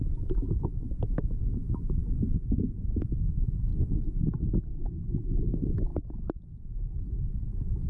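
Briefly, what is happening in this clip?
Underwater sound picked up through a chest-mounted camera: a diver's exhaled air bubbles gurgling past, with many small clicks over a dense low rumble.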